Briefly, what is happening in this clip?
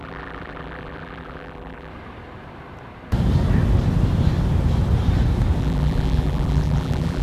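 A steady low rumble of outdoor background noise, with no distinct event in it.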